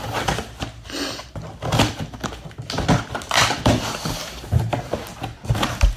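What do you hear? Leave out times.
Cardboard shipping box being opened and rummaged through: rustling and crinkling of cardboard and paper, with scattered knocks and thumps as the books inside are moved.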